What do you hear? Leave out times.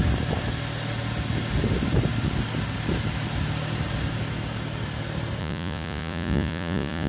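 A vehicle's engine running while driving, its pitch slowly rising and falling.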